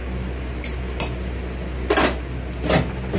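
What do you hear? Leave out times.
Cup of liquid soft-bait plastic being handled at a microwave: two light clicks.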